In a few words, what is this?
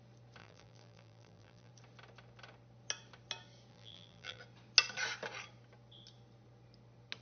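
spoon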